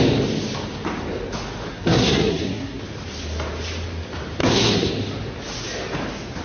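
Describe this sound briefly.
Boxing glove striking a handheld focus mitt.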